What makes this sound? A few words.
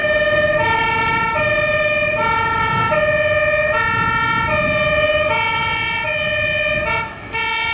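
siren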